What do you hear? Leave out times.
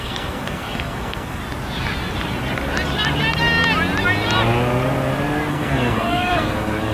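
A motor vehicle's engine goes by.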